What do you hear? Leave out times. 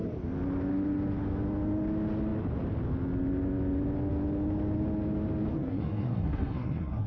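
Yamaha YZ250F's 250 cc four-stroke single-cylinder dirt-bike engine under hard riding, its revs climbing and dropping back again and again as the gears are shifted.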